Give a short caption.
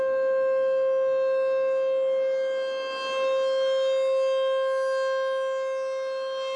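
American Signal ASC T-128 rotating electromechanical warning siren sounding its steady alert tone, growing louder and softer as the horn turns past.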